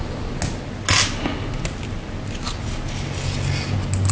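Small phone parts handled by hand: a light click, then one sharp clatter about a second in as a smartphone display panel is set down on the work mat, and a few faint ticks of handling near the end.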